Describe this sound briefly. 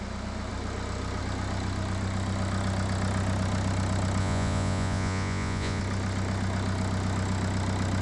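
Renault Clio 4's 1.5 dCi four-cylinder diesel engine started for the first test run after a timing-belt replacement: a click.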